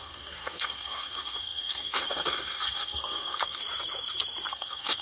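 Eating sounds of someone eating snails: short mouth clicks and smacks, a few in the first half and many close together in the second, over a steady high-pitched hiss.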